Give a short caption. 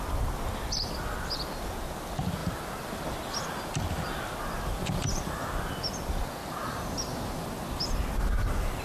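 A narrow-gauge train running slowly over station pointwork.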